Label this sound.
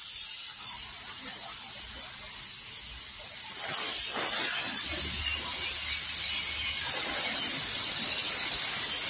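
pressure washer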